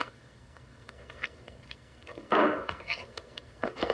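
Paper packaging being cut and torn open with a knife: a light click just after the start, a short rip about two and a half seconds in, and a couple of clicks near the end.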